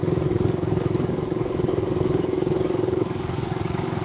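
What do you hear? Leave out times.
Motorcycle engine running steadily while riding, its level and pitch stepping up and down a few times.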